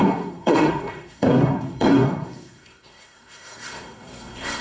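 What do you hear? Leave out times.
A hand scraper striking and chipping old paint off a wooden cabinet wall.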